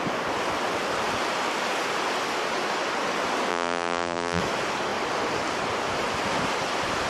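Small surf breaking and washing up a flat sandy beach: a steady, even hiss of water.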